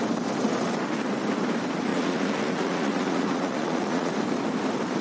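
Steady rush of wind and road noise from a moving motorcycle, with no breaks or changes.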